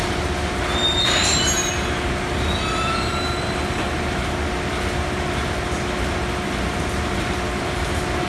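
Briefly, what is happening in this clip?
Steady low room hum with two faint steady tones under it.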